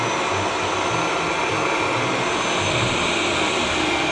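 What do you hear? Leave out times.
ROIDMI EVA robot vacuum-mop running with a steady whir of its suction fan as it sets off from its self-cleaning dock to resume cleaning with a freshly rinsed mop.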